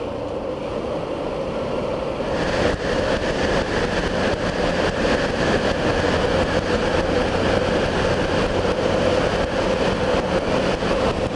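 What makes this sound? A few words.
vehicle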